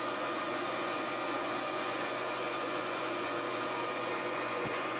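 Steady electrical machine hum with a hiss and a few held tones, unchanging throughout, with a faint knock about four and a half seconds in.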